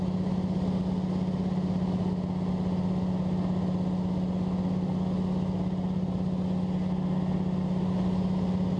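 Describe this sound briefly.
Single-engine bush plane's piston engine and propeller running steadily in level flight, a constant loud drone with a strong low hum.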